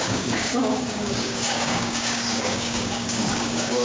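Indistinct chatter of several people talking at once in a room, with no single voice standing out.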